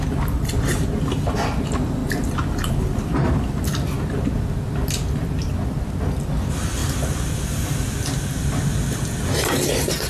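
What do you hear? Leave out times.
Close-up eating sounds: a man chewing cutlassfish stew, with frequent light clicks of chopsticks and a spoon against bowls and the clay pot, and a few louder, longer noisy mouthfuls.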